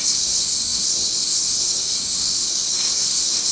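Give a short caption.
Steady, high-pitched insect chorus, cicada- or cricket-like.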